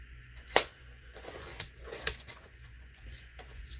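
Sheet of patterned cardstock being handled on a paper trimmer: one sharp click near the start, then rustling as the paper is slid and lifted, with two more clicks and a few faint ticks.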